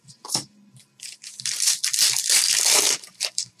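Foil trading-card pack wrapper crinkling and being torn open by hand, with a loud burst of tearing and rustling about halfway through.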